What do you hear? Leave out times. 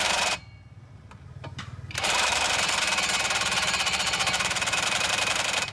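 Impact wrench hammering a driveshaft U-joint flange bolt loose while a ring spanner holds the nut.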